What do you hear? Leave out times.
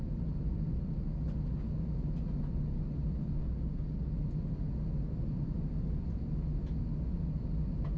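Steady low rumble inside an Airbus A320 cockpit on the ground, with engine and air noise and a faint steady whine above it. A few soft clicks are heard now and then.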